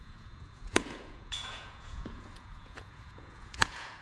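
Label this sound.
softball bat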